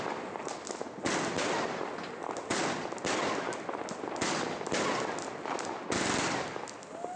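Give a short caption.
A 61-shot Allevi F4 fireworks battery (cake) firing in rapid succession.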